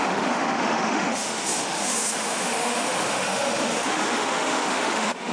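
Road traffic noise from a busy street below: a steady rushing hiss that changes abruptly in level and tone about one, three and a half and five seconds in.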